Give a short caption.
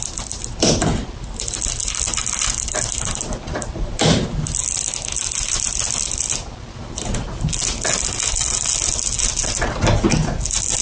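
Small screwdriver prying a plastic side panel off the metal backing plate of an Apple Cinema Display, its strong adhesive peeling away: faint scratchy scraping in short stretches, with a few sharp clicks.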